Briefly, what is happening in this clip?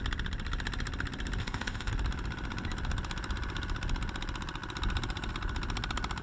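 Two-wheel power tiller's single-cylinder diesel engine running steadily, pulling a trailer loaded with rice sacks through wet paddy stubble.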